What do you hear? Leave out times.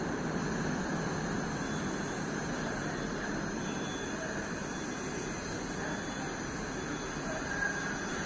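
Moscow Metro train standing at the platform: a steady hum from the train and station.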